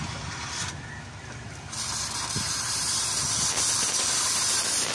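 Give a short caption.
Oxy-fuel gas torch flame hissing loudly as it heats the steel of a van chassis.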